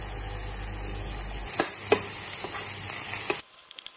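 Finely chopped onion sizzling in hot oil in a stainless steel frying pan, with two sharp knocks about two seconds in. The sizzle cuts off suddenly near the end, leaving a faint crackle and the clicking of a metal spoon stirring the onion in the pan.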